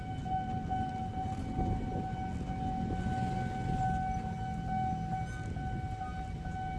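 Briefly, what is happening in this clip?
Railway level-crossing warning alarm sounding one unbroken high tone as a train approaches, over the low rumble of nearby traffic.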